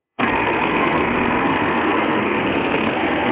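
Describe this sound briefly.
A loud, steady din of carnival rides running, mixed with crowd noise.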